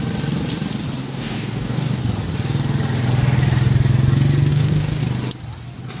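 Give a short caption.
A small engine running steadily.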